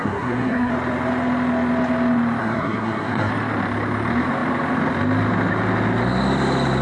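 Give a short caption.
New Holland backhoe loader's diesel engine running under working load.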